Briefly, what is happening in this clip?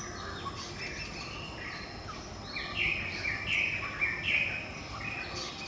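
Several wild birds calling together in forest.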